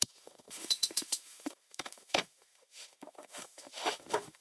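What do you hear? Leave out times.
Hand-tool work on logs and pine boards: scraping, a quick run of sharp knocks and clacks, and wooden thunks, heard in short cut-together snippets.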